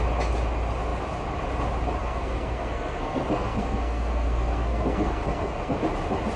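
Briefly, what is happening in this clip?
Tokyu 5000 series electric train running, heard from inside the passenger car: a steady low rumble with the wheels clicking over rail joints.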